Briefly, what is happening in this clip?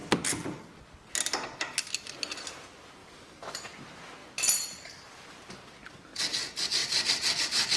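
Ratcheting wrench clicking in fast runs as a suspension nut on the strut is worked, with short pauses between runs.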